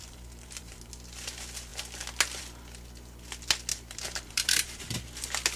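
Plastic bubble wrap crinkling and crackling as hands pull it open around a book, in scattered sharp crackles that come thicker in the second half.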